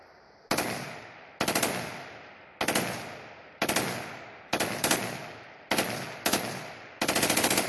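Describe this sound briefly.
Full-auto AR-style rifle firing.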